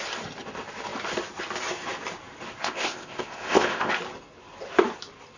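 A cardboard box being picked up and handled close by, with irregular rustling, knocks and light clatter, and a sharper knock about five seconds in.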